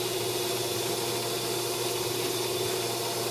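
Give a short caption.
Grizzly G0602 lathe, converted to CNC, running steadily as its tool turns a part under program control. The sound is an even machine hum with several steady tones over a hiss.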